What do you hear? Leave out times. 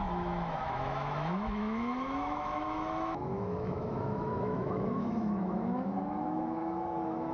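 Drift car engine revving up and down repeatedly as the car slides, with tires squealing on the pavement, heard from inside the car.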